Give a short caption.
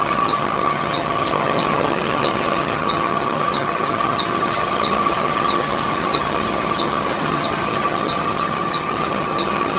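Steady running noise of a Mercedes-Benz 1626 coach on the move.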